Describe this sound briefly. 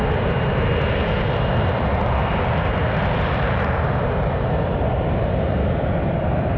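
Lockheed Martin F-35B stealth fighter's Pratt & Whitney F135 jet engine running loud and steady as the jet flies slowly with its gear down.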